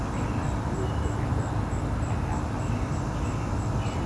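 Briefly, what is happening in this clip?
Steady outdoor background rumble with a low hum, and faint scattered bird chirps.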